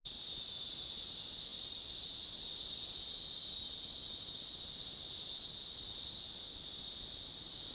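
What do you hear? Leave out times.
Rainforest insect chorus.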